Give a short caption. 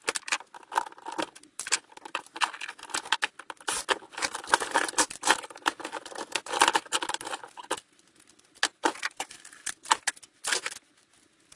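Irregular clicking, scraping and rattling of the metal and plastic parts of a VHS player being taken apart by hand with a screwdriver and pliers, with a couple of short pauses.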